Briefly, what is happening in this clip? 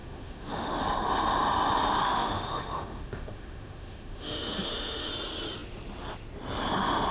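A person breathing slowly and deeply while holding a yoga forward fold.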